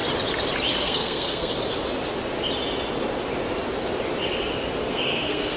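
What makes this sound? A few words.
stream and birds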